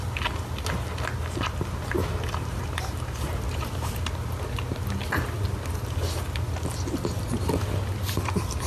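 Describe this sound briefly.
Mother dog licking her newborn puppies: faint wet clicks and smacks.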